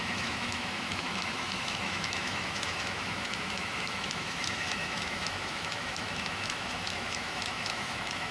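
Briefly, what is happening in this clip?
HO scale model freight cars rolling along the track: many quick, irregular clicks of small metal wheels over rail joints, with a faint steady high whine underneath.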